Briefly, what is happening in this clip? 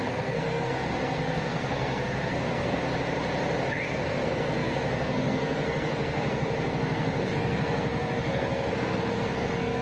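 Diesel engine of a KiHa 40 railcar, an N-DMF13HZI, heard from inside the car.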